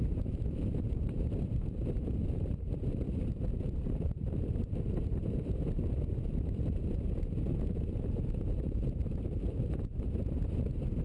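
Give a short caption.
Steady low rumble of wind buffeting the microphone on a Honda Gold Wing motorcycle riding at road speed, with engine and road noise mixed in.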